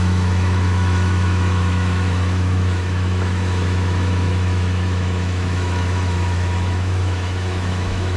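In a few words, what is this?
skid steer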